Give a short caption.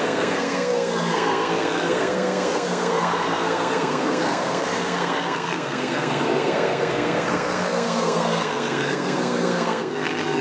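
Dirt-track modified race cars' V8 engines running hard as a pack laps the track, a continuous din in which each car's pitch rises and falls as it goes past.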